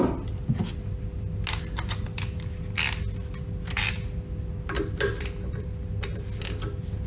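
Hand tools on a steel pump: metal clinks as tools are picked up and set down, and short runs of clicking from a socket ratchet wrench as bolts are worked. All of it sits over a steady low hum.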